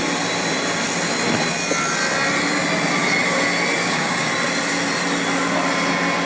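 Kreg benchtop pocket-hole machine's electric motor running as its bit bores a pocket hole into a clamped wooden board, a steady cutting noise.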